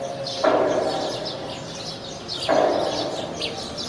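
A large gong struck twice, about two seconds apart, each stroke ringing out and slowly dying away.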